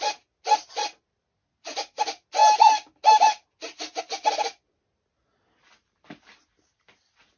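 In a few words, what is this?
servo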